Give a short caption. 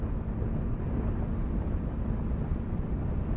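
Yamaha YZF-R3's 321 cc parallel-twin engine running at a steady cruise, its note holding even with no revving or gear changes.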